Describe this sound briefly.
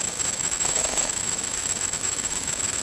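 Steady static hiss from an analog FPV video link's audio channel, with a constant high-pitched tone in it.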